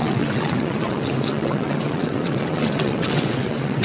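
Steady rushing noise of wind and water, with one sharp tap about four seconds in.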